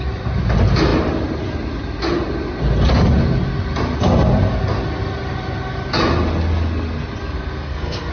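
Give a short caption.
Front-loader garbage truck's hydraulic forks lowering a raised commercial bin from over the cab, with the engine and hydraulics running steadily.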